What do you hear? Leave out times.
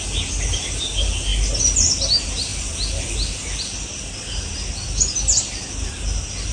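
Wild birds chirping and calling softly over a low rumble.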